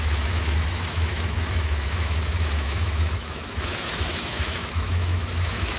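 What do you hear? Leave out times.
Water spraying onto garden plants and leaves, a steady hiss that drops away briefly several times, over an uneven low rumble.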